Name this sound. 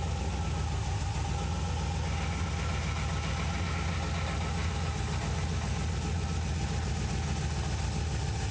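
car engine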